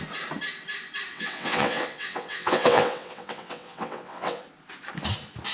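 Guinea fowl calling in a rapid, rhythmic chatter of about four calls a second, becoming more ragged later, with a few sharp knocks mixed in about one and a half to two and a half seconds in.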